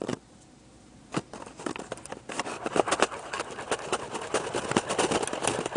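Rapid scratchy rubbing and crackling close to the microphone, starting about one and a half seconds in and continuing.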